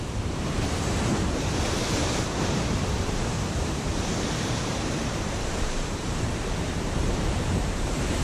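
Ocean surf washing and breaking around the concrete blocks of a rock wall, a steady rush of whitewater, with wind buffeting the microphone.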